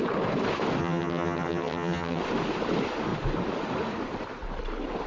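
Heavy splashing of a person in waders wading fast through shallow river water, a continuous churning that eases slightly toward the end.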